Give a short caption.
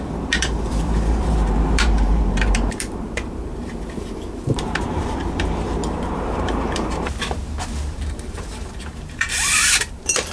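Hands handling a Kydex plastic sheath and its webbing belt loop: rubbing and scraping with scattered clicks and taps.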